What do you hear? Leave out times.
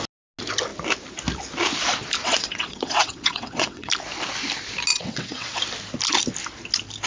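Close-up chewing and crunching of mouthfuls of grilled pork belly and crisp greens, many sharp irregular bites.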